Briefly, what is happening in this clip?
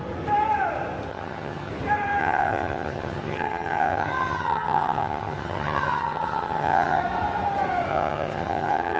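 People at the pool shouting encouragement to the swimmers.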